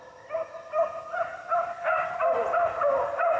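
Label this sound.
beagles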